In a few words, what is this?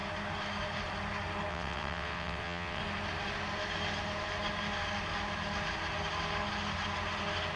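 forage harvester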